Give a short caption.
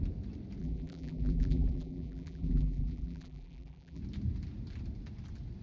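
A long rolling peal of thunder.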